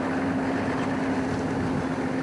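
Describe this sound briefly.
Safari game-drive vehicle's engine running steadily at idle, a constant low hum under a noisy bed.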